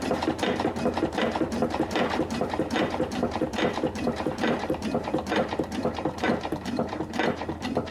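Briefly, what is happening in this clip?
Detroit Engine Works-badged 4.5 hp Nelson Brothers hit-and-miss engine running just after starting, with a fast, even clatter from its valve gear and latch-out mechanism.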